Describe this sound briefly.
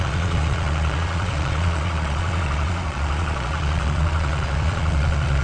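John Deere 5039 tractor's three-cylinder diesel engine running steadily under load as it pulls a fully loaded soil trolley.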